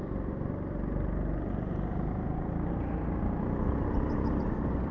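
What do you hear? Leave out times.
Go-kart engine heard onboard, running hard around a lap, its pitch rising and falling over and over as the driver accelerates and lifts for the corners.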